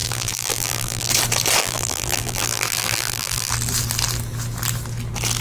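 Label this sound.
card pack wrapper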